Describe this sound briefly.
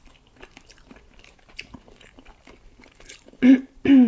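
Close-up eating sounds of rassolnik soup from a wooden spoon: faint chewing and small mouth clicks.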